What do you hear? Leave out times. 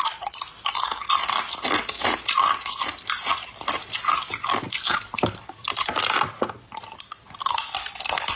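Hard ice cubes bitten off a plastic ice-cube tray and crunched between the teeth: a dense run of crisp cracks and crunches with small clinks of ice.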